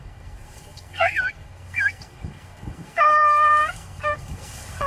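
Beagle hounds baying while running a rabbit: short, wavering yelps, then one long, steady bay a little past three seconds in, the loudest call, and more yelps near the end.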